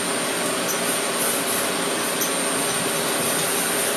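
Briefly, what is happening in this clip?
Brother Speedio S700X1 CNC milling machine running with a steady whirring hum and a faint high whine.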